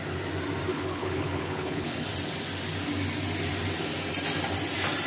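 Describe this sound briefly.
Metal spatula scraping and clinking against a kadai now and then as a tomato and spice masala is stir-fried over a high gas flame, with a steady sizzle underneath. The paste is being fried down (koshano) until the oil separates.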